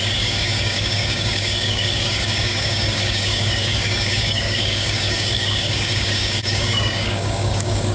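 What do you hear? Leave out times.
Cylinder honing machine running, its stone hone stroking up and down inside a Yamaha XT500 cylinder bore under a flow of honing oil, over a steady motor hum. This is the final honing of the rebored cylinder, with about two thousandths of an inch left to come out.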